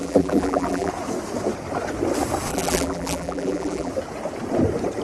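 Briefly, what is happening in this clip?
Water splashing and lapping around a small boat being paddled along a canal, with irregular paddle strokes and light knocks.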